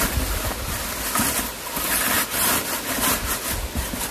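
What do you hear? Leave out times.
Woven plastic sack rustling and crinkling as flat white sheets of rubbish are stuffed down into it, with irregular crackles throughout.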